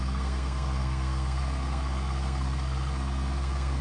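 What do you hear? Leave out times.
Mercedes 190SL inline four-cylinder engine on twin Solex carburetors, idling steadily with a slow, even pulsing while it warms up from a cold start.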